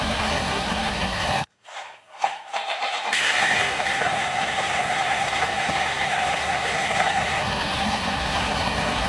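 Freshly overhauled Rotax 912 ULS flat-four aircraft engine running without a propeller just after its first start, running rough with its carburettors out of sync. About one and a half seconds in, the sound drops out for a moment, then the engine comes back.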